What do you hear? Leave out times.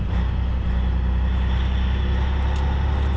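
Peterbilt cabover semi truck's diesel engine running steadily as the truck drives slowly.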